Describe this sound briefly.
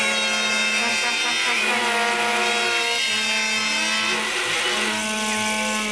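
Plastic protest horns (Tröten) being blown.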